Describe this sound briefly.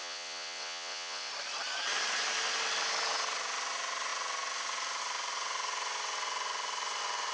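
Power drill spinning a 3.5-inch hole saw through a plastic boat deck.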